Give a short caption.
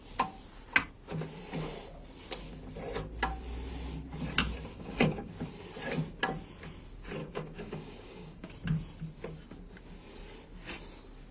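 Irregular metallic clicks and knocks from an A604/41TE transmission's input clutch drum assembly as it is handled and turned over by hand, its parts shifting against each other.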